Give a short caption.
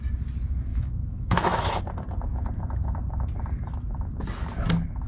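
Scattered clicks and knocks of work with metal hardware.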